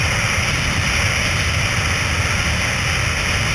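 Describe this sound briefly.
Steady wind rush and buffeting on a kitesurfer's action camera at speed.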